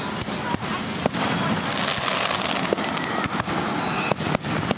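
Fireworks display: aerial shells bursting in an irregular string of bangs, over a dense wash of crackling.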